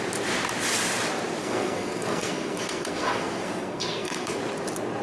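Coins clinking as they are picked out of a wallet to pay at a checkout: a handful of short, sharp clicks, two close together about three seconds in, over a steady background hum.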